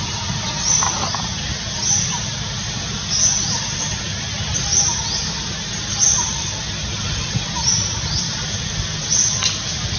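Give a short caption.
Forest ambience.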